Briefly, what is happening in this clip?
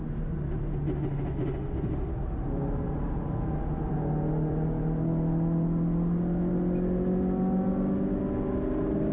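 Renault Clio 182's 2.0-litre four-cylinder engine with a cone filter intake, heard from inside the cabin at high revs.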